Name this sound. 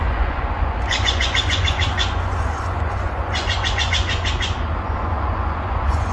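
bird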